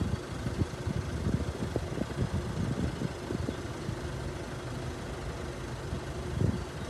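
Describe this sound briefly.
Wind buffeting the microphone in irregular low gusts, over a faint steady hum.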